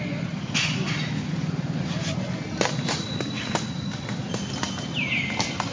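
High, short chirps that fall in pitch come one at the start and two close together near the end, with a thin steady high note in between. Scattered sharp clicks and light rustling run through it, over a steady low background hum.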